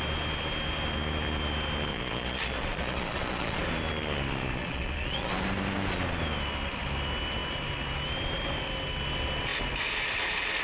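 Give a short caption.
Electric motor and propeller of an Ikarus Shock Flyer indoor RC plane, heard from a camera riding on the plane.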